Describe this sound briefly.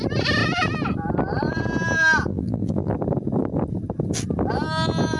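Goats bleating, about six separate calls with some wavering in pitch, over a steady low background noise.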